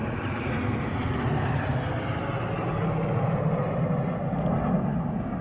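Jet noise from a formation of Blue Impulse Kawasaki T-4 jet trainers flying past: a steady rushing noise whose pitch slowly falls as they go by.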